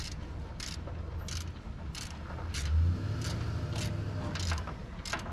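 Socket ratchet being worked back and forth on a rusted 9/16 bolt, a short burst of ratchet clicks about every two-thirds of a second, over a low steady rumble.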